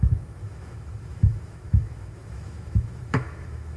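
Low muffled thumps and knocks picked up by the desk microphones, about eight of them at uneven spacing, with one sharper click a little past three seconds, over a low steady hum.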